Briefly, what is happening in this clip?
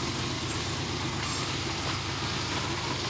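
CSX freight train led by an EMD SD40-2 diesel locomotive sounding its horn for a grade crossing.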